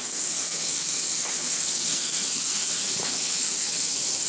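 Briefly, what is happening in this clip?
Garden hose spray hitting a metal gas grill, a steady hiss with water splashing and running off the lid and panels.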